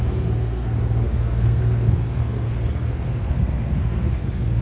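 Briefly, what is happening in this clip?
A boat's engine running steadily in gear at moderate speed: a constant low rumble with a steady hiss over it.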